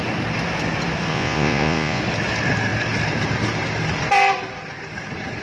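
Passenger train rolling slowly through a station with a steady low rumble. About four seconds in, a locomotive horn gives one short, loud toot, and the rumble is quieter after it.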